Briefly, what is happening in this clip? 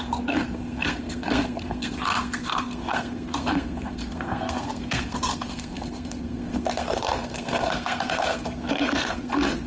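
Hard crushed ice being bitten and chewed: a rapid, irregular run of sharp crunches and cracks.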